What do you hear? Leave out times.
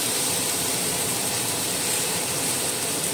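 Oil sizzling steadily around kingfish slices shallow-frying in a pan, some coated in masala and some in rava, with a couple of faint clicks from the metal spatula turning them.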